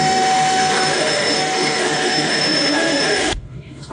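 Handheld vacuum cleaner running with a steady whine, switched off abruptly about three and a half seconds in.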